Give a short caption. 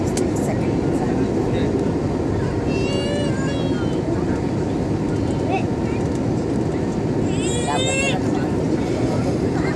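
Steady cabin noise of a jet airliner in flight, heard beside the wing-mounted engine: a constant rush of engine and airflow with a faint steady hum. Low murmur of passengers' voices underneath, and a few short high-pitched squeaks.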